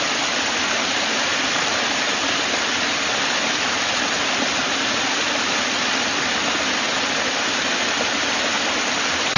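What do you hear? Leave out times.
Steady rushing of a small woodland stream spilling over low mossy rock steps, an even hiss of water.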